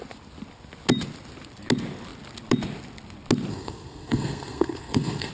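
Axe chopping into a fallen birch log: six sharp blows, evenly spaced a little under a second apart, starting about a second in.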